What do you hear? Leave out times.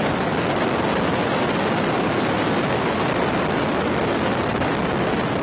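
HH-60G Pave Hawk helicopter flight noise: a steady, dense roar of rotors and turbines mixed with rushing wind.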